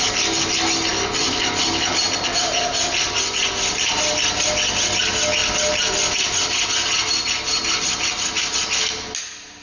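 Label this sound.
hand file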